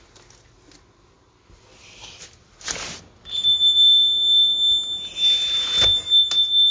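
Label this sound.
alarm siren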